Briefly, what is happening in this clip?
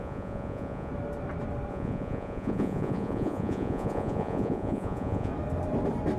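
Running noise inside a JR 205 series 600 electric train carriage.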